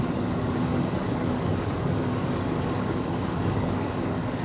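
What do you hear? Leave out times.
Steady road and engine noise of a car driving along a highway, heard from inside the cabin.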